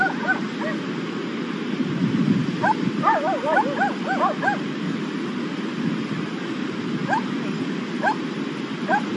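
A dog barking in short, high yaps: quick runs of them at the start and about three seconds in, then single yaps about once a second, over the steady rush of a river.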